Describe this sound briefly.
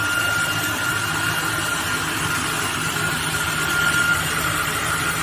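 Dazzini PD1500 diamond wire saw running steadily as its wire cuts through a block of white Carrara marble: an even mechanical hum with a steady high whine over it.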